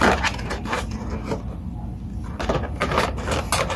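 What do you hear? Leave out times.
CPU cooler parts and packaging handled by hand: irregular clicks, rustles and scrapes.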